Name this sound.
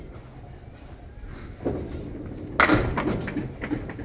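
bowling pins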